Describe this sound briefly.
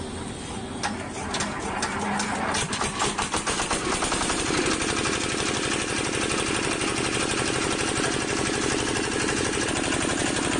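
Single-cylinder diesel engine of a new 8 hp water-pump set starting.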